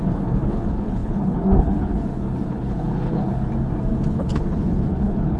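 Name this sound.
car engine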